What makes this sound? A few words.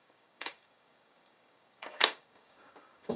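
workbench handling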